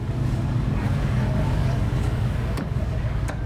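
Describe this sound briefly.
Cleaver chopping roast duck on a thick round chopping block.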